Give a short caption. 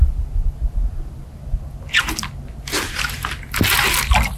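Several short bursts of rustling and scraping from hands and jacket sleeves working a baitcasting rod and reel close to the microphone.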